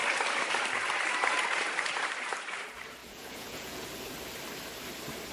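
Crowd applause, a dense patter of many claps, that cuts off about two and a half seconds in. A quieter steady outdoor hiss follows.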